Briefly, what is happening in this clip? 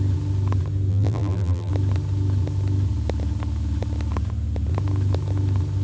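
Car driving, heard from inside the cabin: a steady low rumble that pulses evenly, with light clicks scattered through it.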